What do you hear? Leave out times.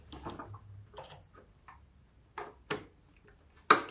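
Irregular clicks, taps and light knocks of plastic and metal parts being handled and fitted onto a snowblower's small engine during reassembly.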